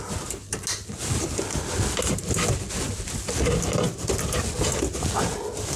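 Plastic clicks and rustling from hands working the ABS wheel speed sensor's electrical connector and its corrugated plastic wiring loom, with one sharp click about half a second in.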